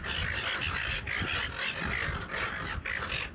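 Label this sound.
seagull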